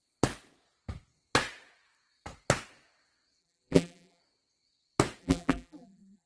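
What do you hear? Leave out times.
A flat wooden board slapped down again and again onto damp packed earth, tamping the mud floor flat.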